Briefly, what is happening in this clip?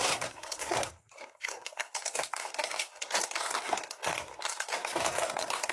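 Plastic wrapping around ceiling-fan blades crinkling and crackling as the blades are handled and pulled from their packaging.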